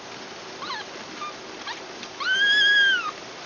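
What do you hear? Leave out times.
Day-old kittens mewing while they nurse.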